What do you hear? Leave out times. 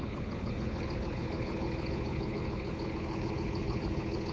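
Tractor engine running steadily, driving a Kuhn Knight 3142 reel mixer wagon whose hydraulic discharge door is being worked, with a few louder clanks and rattles from the machinery at intervals.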